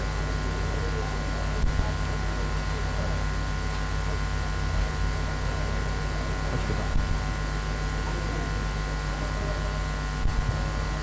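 A steady electrical hum and buzz made of several fixed tones. Sharp, short knocks break through it every few seconds, with a quick pair near the end.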